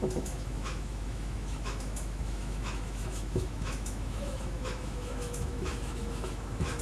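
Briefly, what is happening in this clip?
Marker pen writing on a whiteboard: short, faint scratching strokes as letters are written, with a few light taps of the tip.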